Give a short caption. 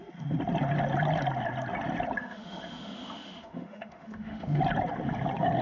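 Scuba diver breathing through a regulator underwater. Each breath is a short hiss as air is drawn in.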